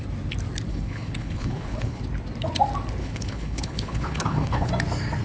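A toddler chewing a mouthful of crisp fruit: a scatter of small crunchy clicks and wet mouth sounds, over a low steady hum.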